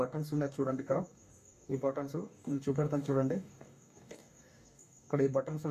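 A cricket chirping steadily in the background, a fast, even, high-pitched pulsing trill, under a man's speech that comes in short stretches with pauses between.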